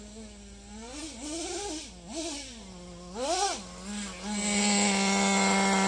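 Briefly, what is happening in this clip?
Traxxas Slash Nitro RC truck's small two-stroke nitro engine, breathing through an aluminum R.O.A.R. resonator tuned pipe.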